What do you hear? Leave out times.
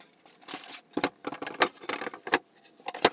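Hand plane shaving the edge of a spruce board.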